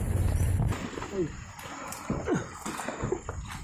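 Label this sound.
outdoor ambience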